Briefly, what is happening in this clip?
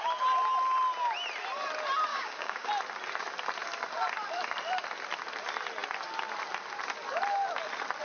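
Concert audience applauding.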